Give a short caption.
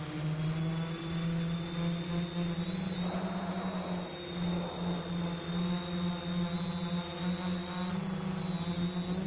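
3DR X8 octocopter's eight electric motors and propellers running in flight, heard from aboard the drone. It is a loud, steady buzzing hum with a thin high whine above it, and its pitch drifts up and down as the throttle changes.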